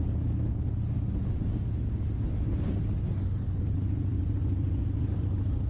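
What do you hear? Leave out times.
A road vehicle driving at steady speed: a constant low engine drone under tyre and wind noise on the microphone.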